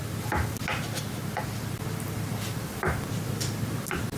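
Kitchen knife slicing through soft sushi-shaped Japanese candies and knocking on a wooden cutting board: about five short, sharp taps at uneven spacing, the loudest about three seconds in.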